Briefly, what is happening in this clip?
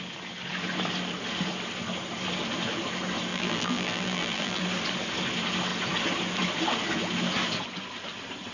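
Wet squelching and crackling of chili-paste-coated napa cabbage kimchi being squeezed and pressed by hand into a plastic jar.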